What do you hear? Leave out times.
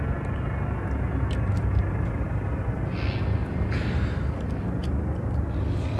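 A deep, steady rumble with a few sharp clicks and short hisses over it.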